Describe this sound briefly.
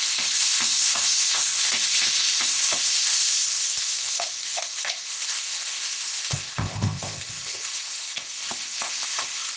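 Sliced ginger and chopped onion sizzling in hot oil in a nonstick wok while a spatula stirs and scrapes with frequent clicks.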